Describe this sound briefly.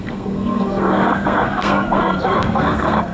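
Chickens clucking in a run of short repeated calls.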